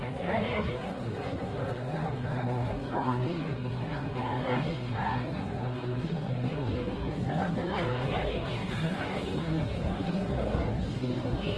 Soundscapes > Urban
Cardiff - Church St, Outside The Market
cardiff, city, citycentre, fieldrecording